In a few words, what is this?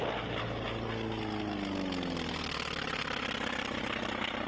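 propeller airplane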